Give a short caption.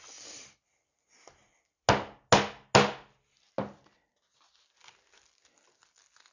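Rubber mallet striking a hole punch set on a mylar sheet over cardboard on a wooden table: three quick heavy thunks and a lighter fourth, the punch only starting to cut through the tough mylar.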